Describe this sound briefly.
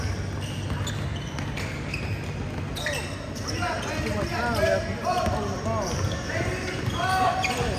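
Basketball being dribbled and bouncing on a hardwood gym court during a game, a run of repeated thuds, with players and spectators calling out around it in the gym.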